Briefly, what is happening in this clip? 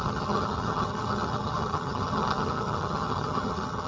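Steady running noise of a fume cupboard's extraction fan, together with a Bunsen burner's flame burning.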